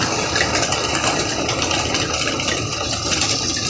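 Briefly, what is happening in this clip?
Heavy rain pouring steadily onto a wet road and lawn.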